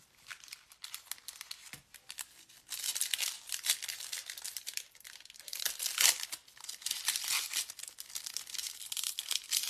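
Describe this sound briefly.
Foil trading-card pack being torn open and crinkled by hands in nitrile gloves: a few light handling clicks.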